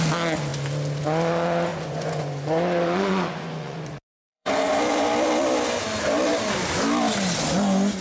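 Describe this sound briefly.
Rally car engines at full throttle on a gravel forest stage.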